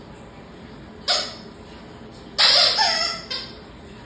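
A dog's squeaky plush toy, a sloth in a teacup, squeaking as a borzoi bites down on it: a short squeak a little over a second in, then a longer, louder squeak that bends in pitch, and a brief one just after it.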